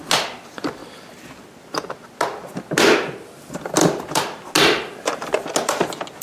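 Hard plastic tackle boxes clacking and knocking as they are handled and slid into the slotted storage rack of a Skeeter ZX200 bass boat's compartment. A string of sharp knocks and clicks, with two longer scrapes around the middle as boxes slide into the slots.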